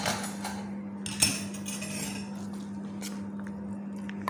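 Metal spoon clinking and scraping against a steel bowl and tray as ginger-garlic paste is added to the beef, a handful of sharp clinks with the loudest about one and a half seconds in.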